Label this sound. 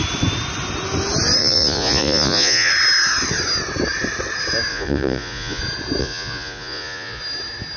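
RC jet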